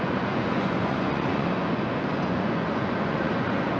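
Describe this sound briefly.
Jet engine noise from a twin-engine Boeing 777-200ER climbing out after takeoff, a broad steady rumble.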